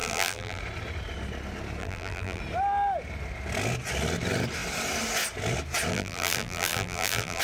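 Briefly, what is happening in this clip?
V8 truck engine running, heard at its quad chrome exhaust tips.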